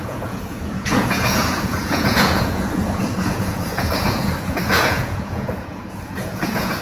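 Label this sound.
freight train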